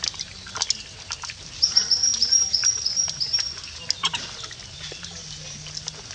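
A bird calling in a quick run of short, high, even chirps, about six a second, lasting about two seconds from roughly one and a half seconds in, over scattered faint clicks.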